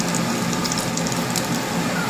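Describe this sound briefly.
Breaded cutlets shallow-frying in hot oil in a pan: a steady sizzle with scattered pops and crackles.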